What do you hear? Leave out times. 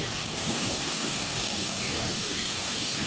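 Steady, even hiss of background noise, with no distinct sounds standing out.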